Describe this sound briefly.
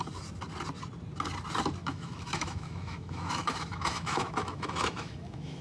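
Foil trading-card packs and a cardboard hobby box being handled on a tabletop.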